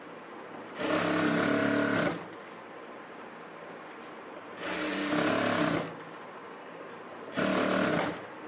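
Sewing machine stitching in three short runs of about a second each, stopping between runs, as the front panel is sewn to its lining.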